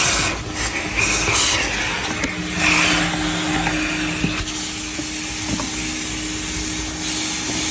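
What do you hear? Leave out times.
Coin-operated car-wash vacuum running, its hose nozzle sucking over car floor carpet and cloth seats; the steady motor hum stays constant while the rushing air hiss swells and changes as the nozzle is pressed against and dragged over the fabric.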